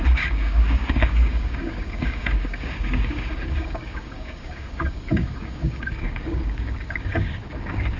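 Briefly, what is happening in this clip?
Wooden canoe being paddled across choppy water: paddle strokes splash and water sloshes against the hull.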